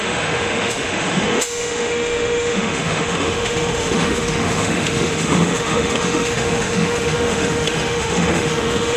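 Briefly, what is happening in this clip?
L-fold dispenser napkin paper machine running at production speed.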